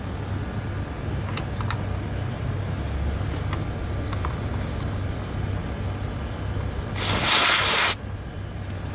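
A short, loud hiss about seven seconds in, lasting under a second: R32 refrigerant escaping as the red manifold-gauge hose is fitted onto the outdoor unit's service port. Under it, the running Mitsubishi Electric inverter condensing unit keeps up a steady low hum, with a few light clicks from the brass fittings being handled.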